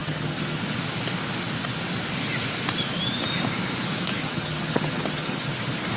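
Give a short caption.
Wood campfire popping now and then with sharp cracks, over a steady high-pitched drone of insects.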